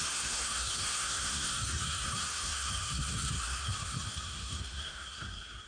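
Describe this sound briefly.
Air hissing out of a small turf tire through its open valve stem, its core removed.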